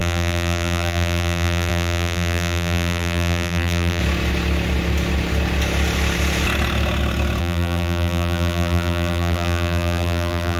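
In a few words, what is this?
tractor thresher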